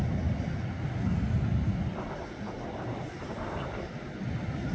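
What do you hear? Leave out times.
Jet airliner engine noise.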